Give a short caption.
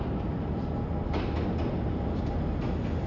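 Sri Lanka Railways Class M6 diesel-electric locomotive running steadily, with a constant tone over its engine note.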